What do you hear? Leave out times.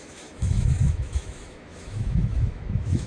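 Plastic-packed garments being handled, rustling and rubbing in two spells.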